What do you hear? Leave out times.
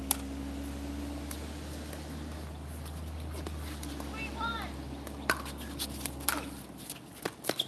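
Pickleball paddles striking a plastic ball in a rally.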